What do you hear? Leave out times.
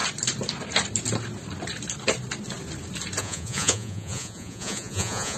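Hands squeezing and crumbling soft, water-soaked bar soap in water: irregular wet squishing and crackling.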